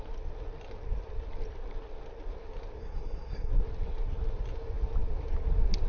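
Wind buffeting the camera microphone of a bicycle rolling along a paved road, a low gusty rumble with a steady faint hum underneath. Two light sharp clicks come near the end.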